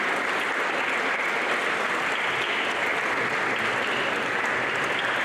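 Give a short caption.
Audience applauding steadily.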